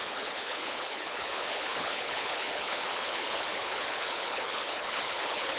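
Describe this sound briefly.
Waterfall in the Todoroki Gorge, a tall, narrow cascade pouring down a rock face onto boulders, making a steady, even rush of falling water, mostly high with little low rumble.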